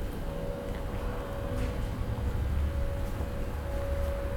alleecenter hamm - walk-through to West entrance
walking from upstairs, down the stairs of the escalator, along the closed shops to the West entrance doors and out…